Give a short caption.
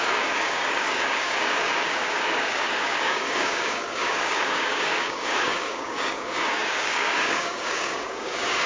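Handheld gas torch burning with a steady hissing roar as its flame heats a stretched steel body panel to shrink it. The hiss flutters at times.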